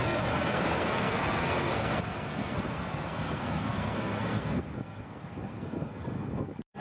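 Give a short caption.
City street traffic noise.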